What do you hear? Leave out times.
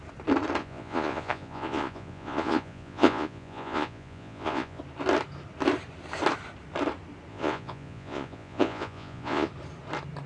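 Raw cornstarch chunks being chewed.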